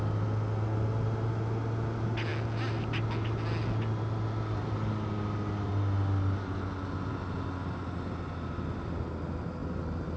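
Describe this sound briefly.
Motorcycle engine running at road speed, a steady engine note.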